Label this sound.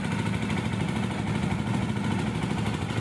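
motorcycle engine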